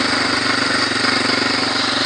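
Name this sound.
ATV engine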